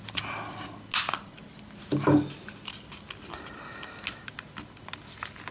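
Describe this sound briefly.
Plastic snap-fit clips of a BT cordless phone handset's casing cracking as the two halves are prised apart.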